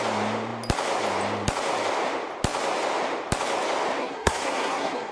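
A SIG P365 XL 9mm semi-automatic pistol firing steady aimed shots, seven in all, about one a second, each trailing off in echo.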